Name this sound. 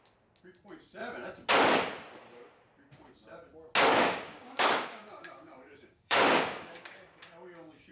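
gunshot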